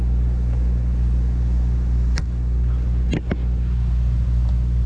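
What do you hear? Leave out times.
Steady low hum of an idling engine.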